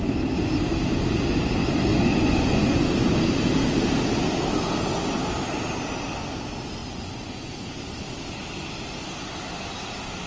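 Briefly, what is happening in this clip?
Boeing 737-800's CFM56 turbofan jet engines heard from outside the airfield as the airliner lands and rolls out.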